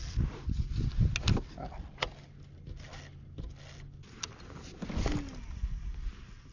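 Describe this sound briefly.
Fishing gear being handled in a kayak: scattered clicks, knocks and light rattles.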